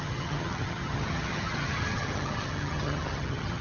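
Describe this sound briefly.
Street traffic.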